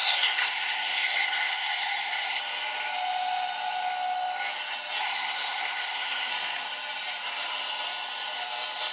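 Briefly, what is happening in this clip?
Band saw cutting a glued-up wooden panel along a curved line: a steady running noise from the blade and the cut, with steady tones from the machine.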